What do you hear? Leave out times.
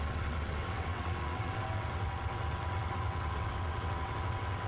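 T44 diesel-electric locomotive running under power, heard from inside its cab.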